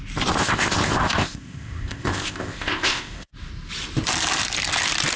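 Paper leaflets rustling and a clear plastic bag of small parts crinkling as they are handled, in irregular bursts with a brief break a little past halfway. The crinkling is densest near the end.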